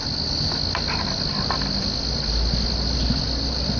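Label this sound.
elk bugle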